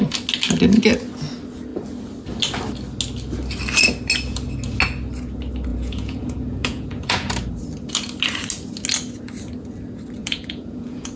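Scattered light clicks and taps of measuring spoons and spice jars being handled over a ceramic bowl, over a faint steady hum.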